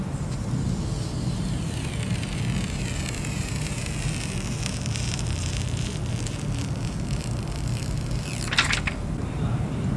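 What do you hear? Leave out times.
Clear plastic protective film being peeled off a new smartphone.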